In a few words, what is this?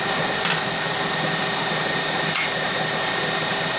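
cups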